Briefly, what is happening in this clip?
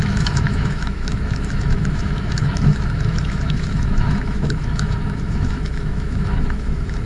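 Rain pattering on a parked car, heard from inside, as scattered light clicks over a steady low hum from the car.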